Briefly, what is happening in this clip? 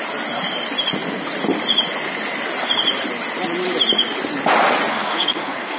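Night insects.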